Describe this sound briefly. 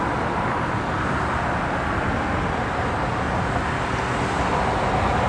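Steady outdoor traffic noise, with a motor vehicle passing.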